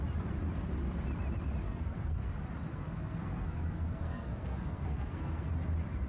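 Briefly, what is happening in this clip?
Night street ambience.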